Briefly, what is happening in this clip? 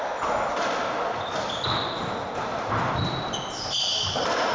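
Racketball rally on a squash court.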